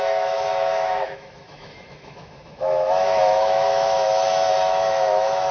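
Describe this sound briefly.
Narrow-gauge steam locomotive whistle, a multi-note chime, blowing two long blasts, one short and one long: the standard grade-crossing signal.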